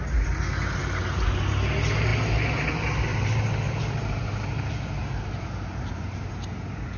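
Aiga bus driving past on a wet road. Its engine rumble and tyre hiss grow louder about two seconds in, then slowly fade as it pulls away.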